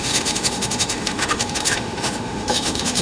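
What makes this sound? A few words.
brush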